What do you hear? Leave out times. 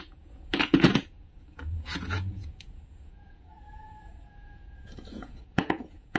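Clicks, taps and rattles of hard toy play-food pieces and a wooden toy knife being handled against a wooden cutting board, in scattered single taps and quick clusters.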